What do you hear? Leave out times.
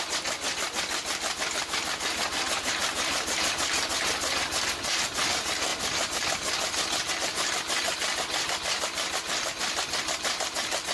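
Tractor-PTO-driven flywheel chaff cutter chopping green fodder.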